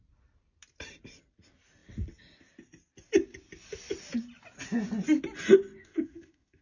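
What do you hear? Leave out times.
A person laughing and giggling in short bursts, with audible breaths.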